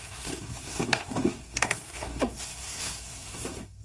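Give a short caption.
Plastic wrapping crinkling and rustling against a cardboard box as plastic-bagged vacuum cleaner parts are lifted out and handled, with irregular small knocks.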